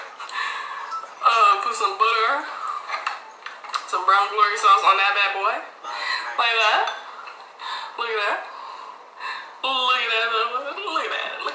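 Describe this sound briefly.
A person's voice talking on and off throughout, with a few sharp clicks and clinks from a plastic spoon.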